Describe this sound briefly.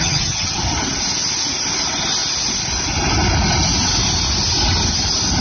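Eurocopter EC135 air-ambulance helicopter's twin turbine engines running steadily on the ground, a loud, even turbine hiss and whine.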